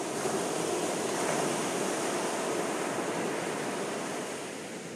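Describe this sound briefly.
Ocean surf: small waves breaking and washing up a sandy beach.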